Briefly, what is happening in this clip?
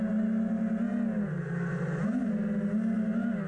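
FPV racing quadcopter's brushless motors and propellers buzzing, the pitch rising and falling quickly and often with the throttle.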